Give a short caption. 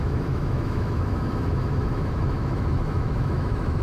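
1978 Mack CF611 fire truck cruising at steady speed, heard inside the cab: its ENDT673 Thermodyne turbo-diesel runs under a heavy, even rumble of engine and road noise.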